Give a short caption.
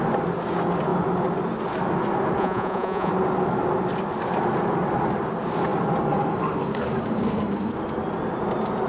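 Electric Mercedes-Benz SLS AMG E-Cell, driven by four electric motor units, under way: a steady hum mixed with tyre and road noise.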